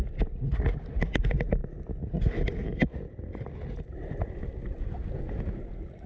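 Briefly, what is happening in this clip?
Water moving around the microphone underwater: a muffled low rumble, with many sharp clicks and knocks throughout.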